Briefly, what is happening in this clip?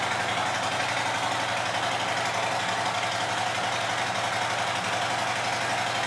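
Harley-Davidson Fat Boy 114's Milwaukee-Eight 114 V-twin firing up and idling loudly through Vance & Hines aftermarket pipes.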